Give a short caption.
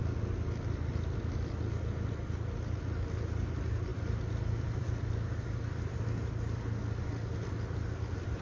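Motorbike engine running steadily under a low rumble of wind and road noise on a helmet or bike-mounted microphone.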